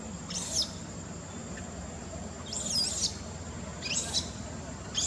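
Infant macaque squealing: four short, high-pitched, wavering cries, the longest about three seconds in.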